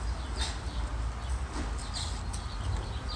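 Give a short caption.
Outdoor ambience: a steady low rumble with scattered short, high chirps of small birds and a few faint knocks.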